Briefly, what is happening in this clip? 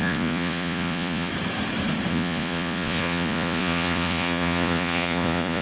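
Container freight wagons rolling past close by, with a steady rumble and clickety-clack of wheels on the rails.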